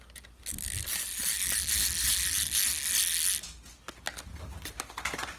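Small clockwork wind-up motor of a novelty fun-face toy whirring as its spring runs down. It runs for about three seconds, stops suddenly, and is followed by a few light plastic clicks.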